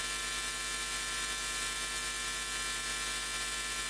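Steady electrical hum with a faint hiss, unchanging throughout.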